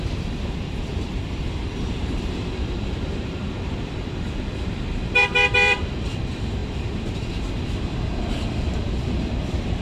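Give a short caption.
A freight train's covered hopper cars and boxcars rolling past with a steady rumble.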